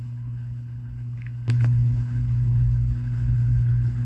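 A steady low electrical hum. A sharp click comes a little before halfway, and after it the hum is louder.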